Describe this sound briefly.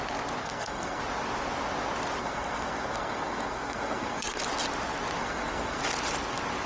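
Steel bonsai scissors snipping small Lebanon cedar twigs.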